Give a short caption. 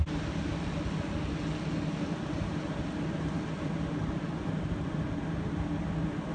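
Street traffic on wet city roads: a steady low rumble of engines and tyres with a constant hum, changing abruptly at three cuts between clips.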